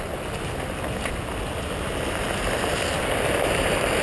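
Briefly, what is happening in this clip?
Pickup truck approaching on a gravel road, engine and tyre noise on the gravel growing steadily louder as it draws near.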